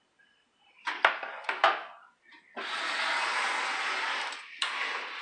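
Handling noise: a few knocks and clicks, then about two seconds of steady rustling, with another click near the end.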